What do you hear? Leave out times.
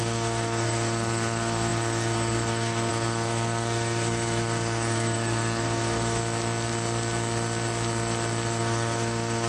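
Steady low electrical mains hum with a stack of higher overtones, unchanging, and no other sound.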